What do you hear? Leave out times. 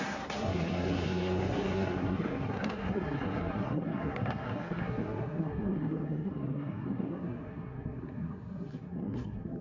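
BMW E46 330ci's 3.0-litre M54 inline-six, on aftermarket headers and catless mid pipes with no tune, accelerating hard past and pulling away.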